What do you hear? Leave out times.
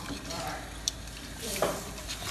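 Wooden spoon stirring a wet mixture of rice, diced tomatoes and water in a stainless steel pot, with a couple of light clicks of the spoon against the pot over a faint sizzle from the heating pot.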